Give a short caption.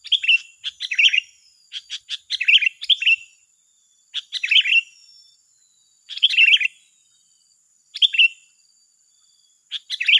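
Sooty-headed bulbul calls.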